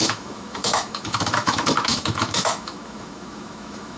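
Keystrokes on a computer keyboard: an uneven run of quick taps for almost three seconds, then they stop.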